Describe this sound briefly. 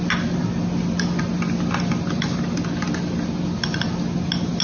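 Wire whisk stirring yogurt in a glass bowl, with irregular light clinks of the metal whisk against the glass. A steady low hum runs underneath.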